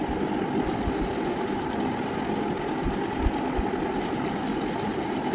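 A steady machine hum at an even level, with no distinct events.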